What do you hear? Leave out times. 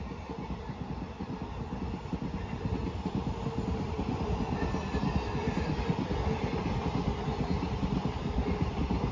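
Trains passing: a low rumble swells up to a loud locomotive horn blast, its pitch falling slightly.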